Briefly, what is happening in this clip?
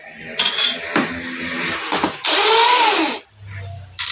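Tools and hardware being handled: clattering and clinks.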